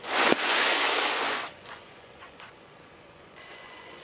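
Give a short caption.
A car tyre rolling over and crushing small objects on asphalt, one after another.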